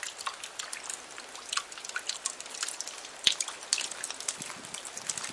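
Water dripping: scattered, irregular light taps of drops falling on wet surfaces.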